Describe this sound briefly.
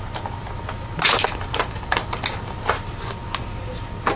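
Hands handling a plastic action figure and its packaging: irregular clicks and crinkles.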